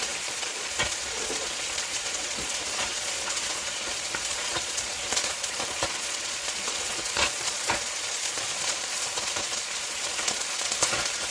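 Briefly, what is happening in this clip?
Grease sizzling and bubbling steadily in a hot frying pan as pieces of raw steak are laid in to sear, with a few sharp clicks.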